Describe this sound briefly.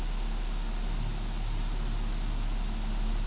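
2000 Toyota 4Runner engine idling steadily through a Flowmaster Super 40 series exhaust, a deep even rumble.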